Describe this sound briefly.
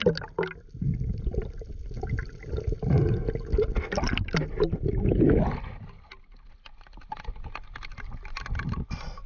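Seawater sloshing and gurgling around the camera in irregular surges, with brief splashes.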